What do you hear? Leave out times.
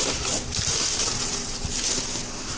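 Crumpled newspaper packing crinkling and rustling in a cardboard box as hands dig through it, in several bursts.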